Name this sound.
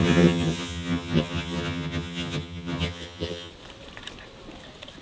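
handling noise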